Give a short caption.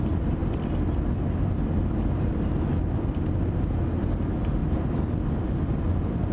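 Steady low rumble of a Boeing 737-800 passenger cabin, with faint clicks here and there.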